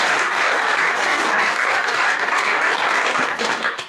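Audience applauding, dying away in a few last scattered claps near the end.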